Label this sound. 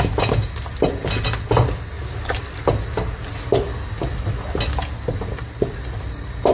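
wooden spoon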